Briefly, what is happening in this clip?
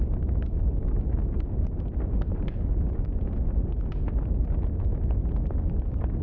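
Wood fire burning with a steady low rumble of flames and frequent sharp crackles and pops from the burning wood.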